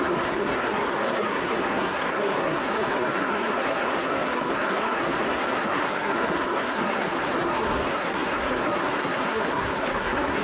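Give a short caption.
Shallow river running over rocks.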